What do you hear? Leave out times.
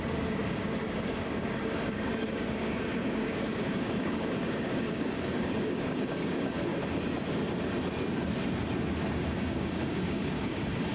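Freight train of loaded tank cars rolling past close by: a steady, loud noise of steel wheels running on the rails.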